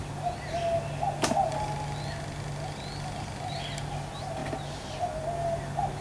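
Birds calling in the bush, with wavering whistled notes and short high chirps, over a steady low hum; one sharp click about one and a half seconds in.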